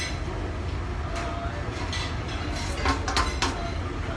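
Busy commercial galley kitchen: a steady low rumble underneath, with dishes and metal pans clattering a few times, loudest near the end.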